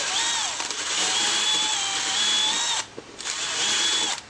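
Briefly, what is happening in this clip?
Cordless drill boring into a sailboat's fiberglass hull, only through the outer skin and not right through.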